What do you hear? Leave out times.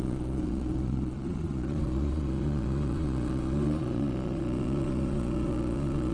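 Suzuki V-Strom 650's V-twin engine running as the motorcycle is ridden, its note rising and falling again and again with the throttle and gear changes through a series of bends.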